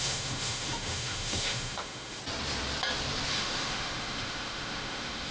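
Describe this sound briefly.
Pork, garlic chives and bean sprouts sizzling in a wok over a high gas flame, with a metal ladle scraping and clacking against the wok.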